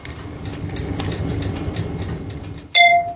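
Rustling handling noise with scattered small clicks, then, a little over two and a half seconds in, a single sharp clink of glass or metal that rings briefly and dies away.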